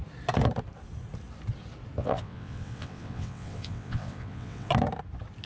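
Fillet knife and gloved hand knocking and tapping on a plastic cutting board while a redfish fillet is trimmed: a few sharp knocks, the loudest about five seconds in, with faint ticks between.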